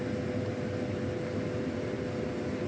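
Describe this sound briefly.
A steady, unchanging mechanical hum: a low rumble with one constant tone held above it.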